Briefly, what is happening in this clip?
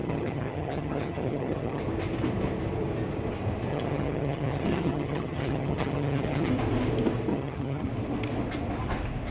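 Former Ginza Line electric railcar running along the line, heard from inside the driver's cab. A steady low rumble is broken by wheel clicks over rail joints, which come at irregular intervals.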